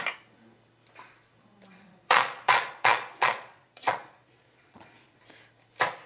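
Sharp, irregular knocks of food being struck against a hard kitchen surface, such as a knife on a cutting board or a pestle in a stone mortar. There are about seven strikes, with four in quick succession a little over one and a half seconds in.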